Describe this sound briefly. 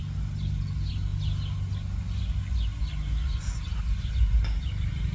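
Outdoor backyard ambience: small birds chirping over and over in the background, over a steady low rumble.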